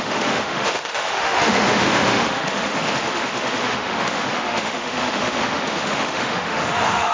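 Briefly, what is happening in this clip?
Arena stage pyrotechnics going off in a loud, rapid, continuous crackling barrage.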